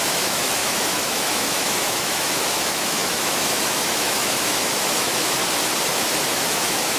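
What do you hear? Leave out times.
Deerfield River water pouring over the crest of a low dam's spillway and crashing onto the rocks below: a loud, steady rushing roar of falling water.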